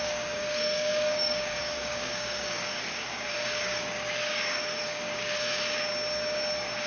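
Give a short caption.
Vacuum cleaner running steadily through a hose with a nozzle attachment drawn over a cat's fur: a continuous rush of air with a steady whine.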